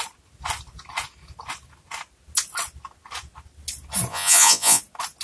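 Close-miked chewing of Doritos tortilla chips: a string of short crisp crunches, with a louder run of crunching about four seconds in.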